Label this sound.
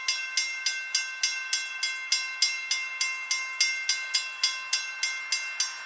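crossing bell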